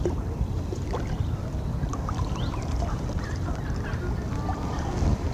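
Light water splashing and dripping as a small catfish is brought into a landing net and the net is lifted out of the water, with scattered small ticks and faint bird chirps.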